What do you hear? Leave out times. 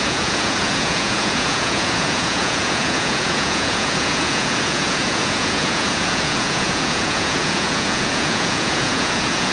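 Steady rush of a wide river waterfall, water pouring over a low rock ledge, even and unbroken.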